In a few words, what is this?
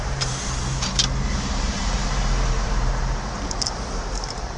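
CD player mechanism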